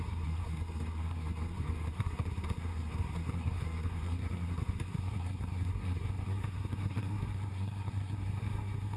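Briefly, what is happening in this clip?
Sprint car engine running hard at racing speed on a dirt track, heard loud from an on-board camera in the cockpit. A steady engine note that dips slightly and rises again as the car goes round the turns.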